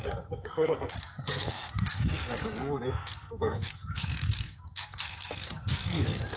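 Spinning reel working under the pull of a big hooked fish: the reel clicks and buzzes in irregular stop-start bursts with a thin high whine as line is pulled against the drag.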